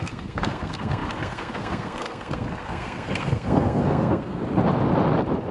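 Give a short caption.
Wind rushing over the camera's microphone as an e-mountain bike rides fast down a dirt trail, with occasional knocks and rattles from the bike.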